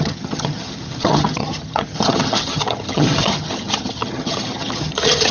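Cloth robe being pulled off a plastic toy figure by hand: fabric rustling with scattered light taps and knocks, two sharper knocks about one and three seconds in.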